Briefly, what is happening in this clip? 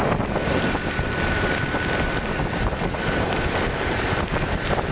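Steady wind rush on the microphone of a moving Honda motorcycle, over the sound of the bike running on a rain-soaked road. A faint thin whine comes and goes.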